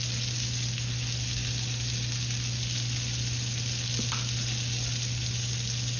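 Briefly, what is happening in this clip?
Food sizzling steadily in a frying pan, with a few faint pops and a steady low hum underneath.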